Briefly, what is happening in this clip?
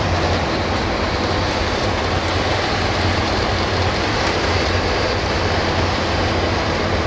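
Steam locomotives 142.044 and 230.142 and a tender rolling slowly over the rails, hauled in shunting by an LDH diesel-hydraulic shunter whose engine runs steadily underneath.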